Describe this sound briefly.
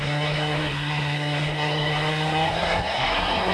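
Sport motorcycle engine heard from on board.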